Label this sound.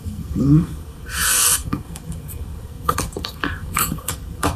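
mouth noises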